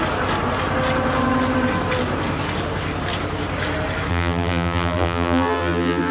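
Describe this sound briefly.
Dairy cattle mooing several times.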